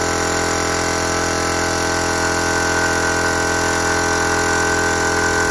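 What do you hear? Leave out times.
Small piston air compressor running steadily, feeding the paint spray guns.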